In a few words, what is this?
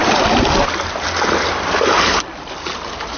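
fish splashing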